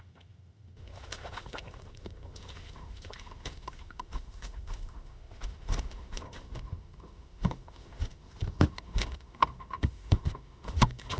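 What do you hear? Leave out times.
Water splashing and sloshing through a landing net as it scoops a fish beside the boat, heard up close from a camera mounted on the net.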